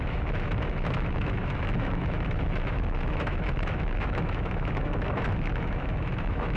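Hail and rain pelting a car's roof and windows, heard from inside the car: a loud, dense, steady clatter of countless small impacts.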